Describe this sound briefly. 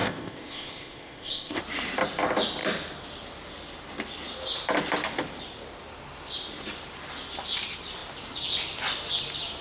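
Hand ratchet clicking in quick runs with pauses as the three mounting bolts of a car's rear door lock mechanism are tightened into the door's edge.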